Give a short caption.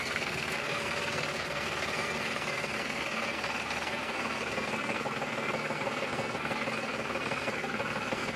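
John Deere tractor's diesel engine idling steadily.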